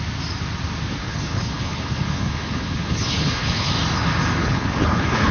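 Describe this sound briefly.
Narrow-gauge diesel locomotive hauling a loaded sugar cane train approaching, its engine running with a low rumble that grows steadily louder.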